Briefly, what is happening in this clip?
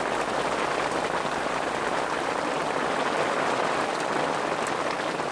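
Heavy rain falling on open water, a loud, steady hiss.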